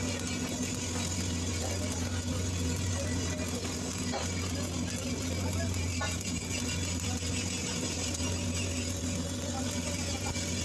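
Stick (shielded metal arc) welding on carbon steel pipe: the electrode arc gives a steady crackling sizzle while the first layer is laid. A sharp tick about four seconds in.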